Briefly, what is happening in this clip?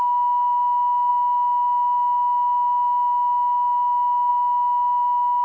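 Steady line-up test tone, a single unwavering pitch that runs with colour bars as the audio reference for setting levels on a videotape.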